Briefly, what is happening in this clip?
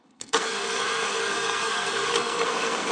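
Milling machine with a spiral end mill cutting an aluminium alloy block held in the vise.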